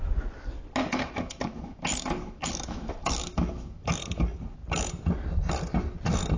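Hand ratchet wrench tightening an ATV axle nut, its pawl clicking in short bursts on each back-and-forth stroke, about two strokes a second, starting about half a second in. Each turn draws the wheel hub further back onto the splined axle.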